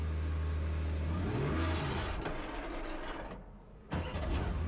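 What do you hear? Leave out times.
Porsche 992 GT3 Cup's 4.0-litre flat-six engine running loudly inside the cockpit.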